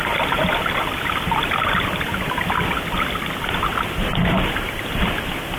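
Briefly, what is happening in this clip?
Mostly near silence: faint dripping and sloshing of shallow water as hands work a fishing net and pull fish from its mesh.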